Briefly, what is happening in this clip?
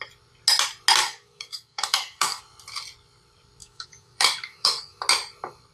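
Metal spoon clinking and scraping against ceramic bowls in quick, irregular taps while thick red pepper paste sauce is worked and scraped out.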